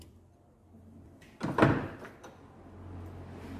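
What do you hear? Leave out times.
Metal parts of an opened motorcycle engine crankcase being handled.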